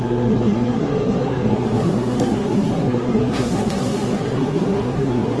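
Steady mechanical hum from running room equipment, with a couple of faint short clicks.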